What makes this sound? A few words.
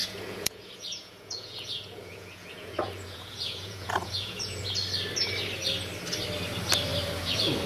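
birds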